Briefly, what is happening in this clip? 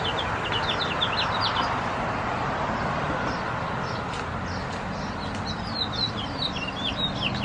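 A songbird singing from a perch in two bouts of quick, downward-slurred high notes.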